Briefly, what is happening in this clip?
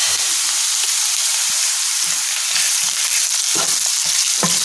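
Sausage slices, chicken meatballs and carrots sizzling in hot oil in a coated wok while a wooden spatula stirs them.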